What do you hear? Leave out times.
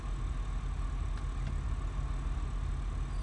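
Twin diesel engines of a motor yacht idling steadily: a continuous low rumble with a steady higher hum over it.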